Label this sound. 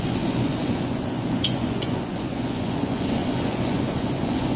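butane torch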